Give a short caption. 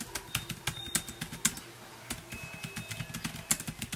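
Typing on a laptop keyboard.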